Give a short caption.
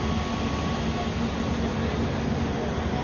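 Car ferry's diesel engines running, a steady low rumble heard on deck during the crossing.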